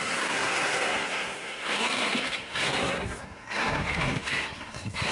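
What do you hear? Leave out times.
Traxxas Summit RC truck's electric motor and drivetrain whining, the pitch rising and falling with the throttle as it drives over snow and ice.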